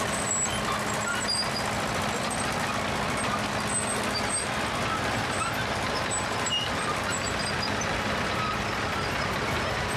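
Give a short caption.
Several vintage tractor engines running as a line of tractors, a crawler among them, drives slowly past one after another, over a crowd's murmur.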